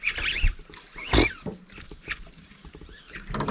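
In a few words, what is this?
fish splashing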